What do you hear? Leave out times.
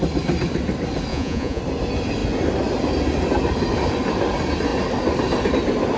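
Freight cars of a passing Norfolk Southern train rolling by at close range: steady rumble of tank cars, a gondola and boxcars, with wheels clacking over the rail joints.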